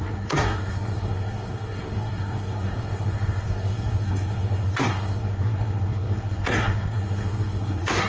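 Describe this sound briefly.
A small bar magnet clicking onto the steel body panels of a 1957 Chevrolet Bel Air wagon in a magnet test of the bodywork for filler.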